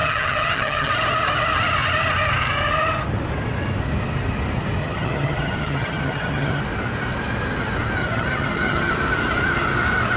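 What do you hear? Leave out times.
Battery-powered 1:5 scale RC rock crawler truck driving, its electric motor and gears whining.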